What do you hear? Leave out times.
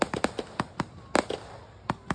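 Aerial fireworks shells launching and bursting in quick succession.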